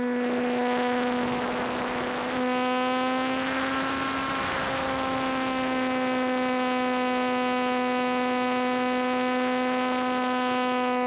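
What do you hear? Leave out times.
RC T-28 model airplane's motor and propeller running at a steady high throttle, heard from a camera on board, a constant hum at one pitch.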